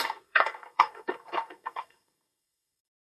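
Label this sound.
canning jars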